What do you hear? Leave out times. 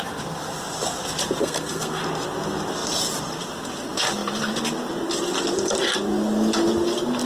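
Clicks and knocks from a phone being handled and moved, over a steady city hum.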